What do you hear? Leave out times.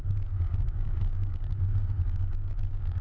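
Peugeot 308 1.6 HDi diesel car driving on a snowy track, heard from outside the car by the door mirror: a heavy steady low rumble of tyres and wind.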